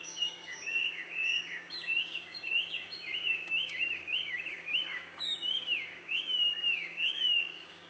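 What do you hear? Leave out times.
Common kingfishers calling: a rapid run of short, shrill whistled notes, each falling in pitch, several overlapping at times.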